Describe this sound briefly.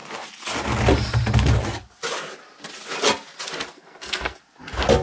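A series of heavy thunks and knocks at irregular intervals, about seven loud ones, with lighter knocks between.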